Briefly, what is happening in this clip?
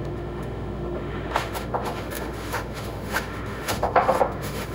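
Soft, intermittent rubbing and light scraping of fingers smoothing and blending sculpting clay onto a taxidermy manikin's head and neck.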